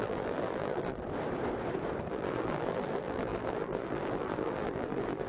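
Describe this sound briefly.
Strong wind blowing across the camera's microphone: a loud, steady rush of noise that never lets up.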